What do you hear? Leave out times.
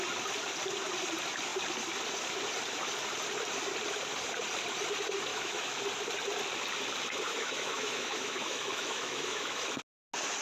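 Small stream running over rocks: a steady rush of water with a few faint clicks and knocks on top.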